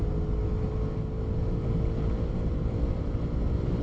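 Lance PCH 125 scooter riding along at road speed: its engine running with a steady drone, under a low rumble of wind on the microphone.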